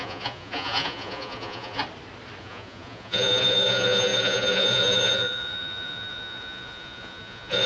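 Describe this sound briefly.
A few clicks.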